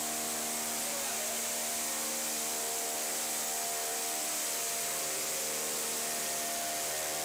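Puffed-food production line machinery running: a loud, steady mechanical noise with several humming motor tones and a constant hiss over it.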